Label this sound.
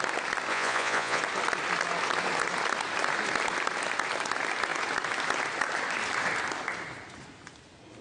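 audience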